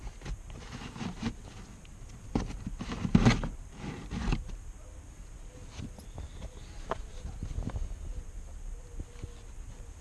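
Handling noises as a pleated cabin pollen filter is slid out of its plastic housing under the dashboard and set down: scrapes, rustles and light taps and clicks at irregular moments, the loudest about three and a half seconds in.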